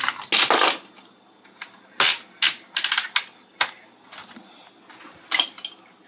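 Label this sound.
plastic toys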